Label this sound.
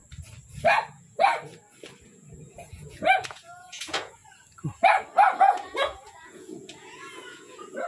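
dog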